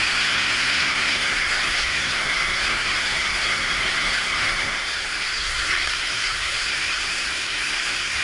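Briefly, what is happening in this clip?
Steady rush of an underground cave stream.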